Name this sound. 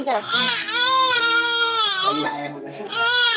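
baby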